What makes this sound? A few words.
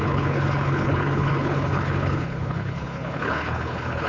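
model tractor motor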